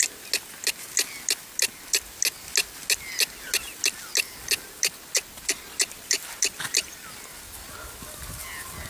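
A horse trotting, a sharp click on each beat of the trot, about three a second and very even; the clicks stop suddenly about six and a half seconds in, leaving a faint background with a few faint high chirps.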